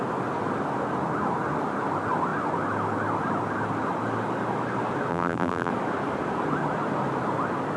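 Emergency-vehicle siren, its pitch sweeping rapidly up and down about three times a second. It comes in about two seconds in and fades near the end, over a steady background rumble with a low hum.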